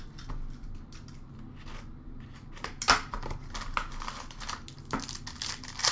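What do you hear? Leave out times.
Hockey card packs crinkling and being torn open while cards and boxes are handled, making irregular rustles and small clicks and taps.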